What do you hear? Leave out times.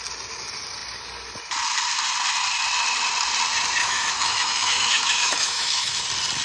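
Battery-powered TOMY toy lorry driving along plastic road track, its newly fitted small electric motor and plastic gears running steadily. The sound jumps in level abruptly a few times.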